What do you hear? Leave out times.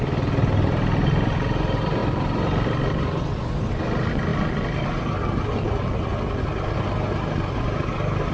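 Motorcycle running steadily at low cruising speed, heard from the rider's seat: a continuous engine and road noise that holds the same level throughout.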